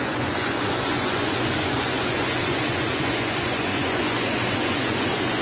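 Steady rushing of a muddy flash-flood torrent pouring down a street, an even, unbroken wash of water noise.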